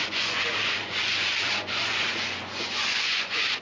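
Wooden hand float rubbed back and forth over a plastered wall: a run of scraping strokes, each under a second, with short breaks between, stopping suddenly near the end.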